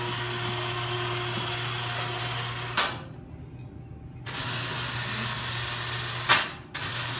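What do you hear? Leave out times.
Gas-fired crucible furnace running with a steady rushing noise and a low hum, broken by several sharp metal clanks from the chain hoist and lifting tongs.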